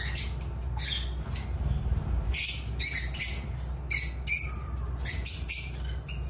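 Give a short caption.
Lovebirds (Agapornis) calling: a constant stream of short, high-pitched calls in quick succession, with several busier stretches of calling, over a steady low hum.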